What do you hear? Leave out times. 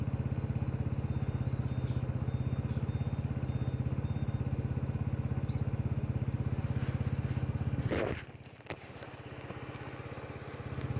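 Motor scooter engine idling steadily while stopped.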